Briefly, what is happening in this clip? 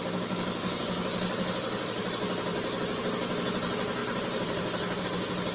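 Air compressor running steadily, a constant mechanical hum, with a hiss of compressed air that swells and fades a few times.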